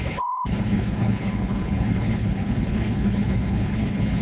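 Steady airliner cabin noise, a low drone. About half a second in it cuts out briefly, leaving only a short steady beep.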